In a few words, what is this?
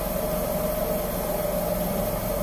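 car engine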